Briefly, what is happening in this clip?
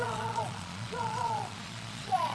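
A handler's voice giving two drawn-out shouted cues to a dog on an agility course.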